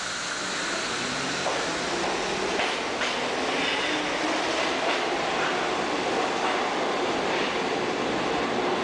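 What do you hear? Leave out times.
New York City subway train running through an underground station, with wheels clacking on the rails and a steady rumble.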